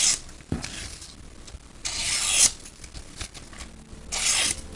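Factory edge of a ZDP-189 steel folding knife slicing phone book paper in a sharpness test: three brief cuts, near the start, about two seconds in and near the end.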